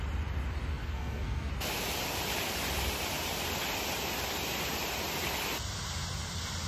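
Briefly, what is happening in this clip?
Outdoor city ambience.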